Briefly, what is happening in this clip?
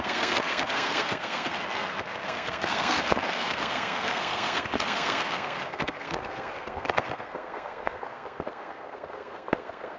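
Wind rushing over a helmet-mounted camera's microphone as a horse gallops across turf, with irregular knocks of hoofbeats.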